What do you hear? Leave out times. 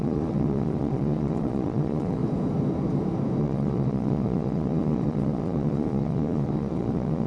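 Twin-engine jet airliner's engines at take-off thrust, a steady rumble as it rolls, lifts off and climbs away.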